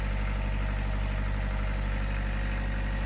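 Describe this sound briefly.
Narrowboat's inboard diesel engine idling steadily.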